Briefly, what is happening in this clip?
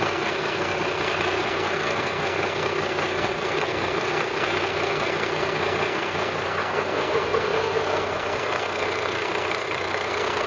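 Boat's inboard engine running steadily, heard up close in the engine room.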